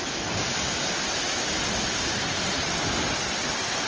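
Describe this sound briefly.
A high-volume waterfall close by: a loud, steady rush of heavily falling water, the fall in full spate. Low, uneven rumbles come now and then from gusting wind buffeting the microphone.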